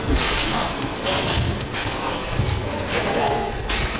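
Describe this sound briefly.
Classroom commotion as students get up: chairs and desks scraping and knocking, with voices in the background.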